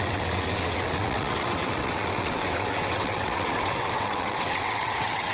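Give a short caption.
GEA-class diesel-electric locomotive pulling out under power, its engine giving a heavy low rumble as it approaches and passes.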